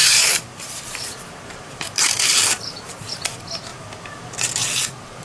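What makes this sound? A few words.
paper cutting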